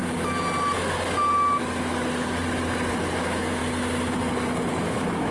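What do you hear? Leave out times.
Bobcat S590 skid steer's 66 hp turbo diesel engine running as the loader drives and turns. Its backup alarm beeps in short runs.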